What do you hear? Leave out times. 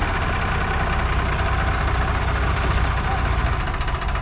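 Diesel tractor engines running.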